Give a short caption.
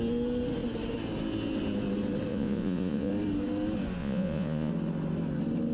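KTM dirt bike engine heard from on board while riding a dirt trail, revving up and down through the gears, loud and steady with no pauses.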